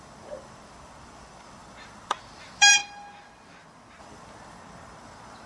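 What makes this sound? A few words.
horn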